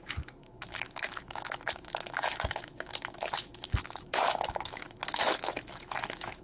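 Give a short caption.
Trading cards handled and flipped through by hand.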